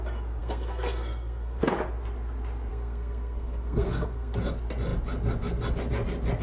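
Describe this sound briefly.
Hand file scraping back and forth along a metal rod clamped in a bench vise: a run of quick strokes.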